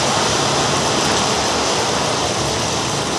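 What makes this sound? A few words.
rain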